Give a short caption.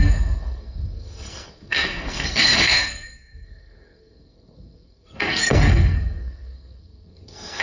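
Loaded Olympic barbell with bumper plates dropped onto the gym floor, each drop a heavy thud with the plates and bar clanging.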